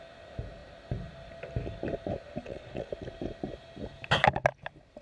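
Water gurgling and sloshing around a camera held underwater in an aquarium tank, over a steady hum. A short burst of louder splashing comes about three and a half seconds in.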